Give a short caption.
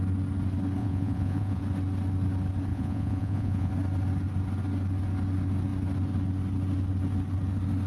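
Small plane's engine and propeller droning steadily, heard from inside the cabin during the climb after takeoff.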